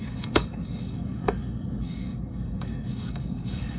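Hands rubbing and handling a Blu-ray steelbook and its card artwork sleeve, a faint steady rustle with a sharp click about half a second in and a fainter click about a second later.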